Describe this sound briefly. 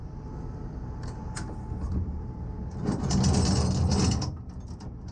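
Heavy steel tow chains rattling and clanking in several bursts as they are pulled from a tow truck's side compartment and laid on concrete, over a truck engine idling steadily.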